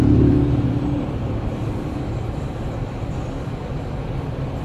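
Car engine and road noise heard from inside the cabin: a low rumble with a steady engine note, louder for the first second and a half, then settling to an even drone.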